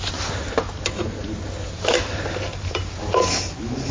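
A few light, scattered clicks and taps, the sharpest one near the end, as a grease seal is handled and pressed by hand into a brake rotor's hub.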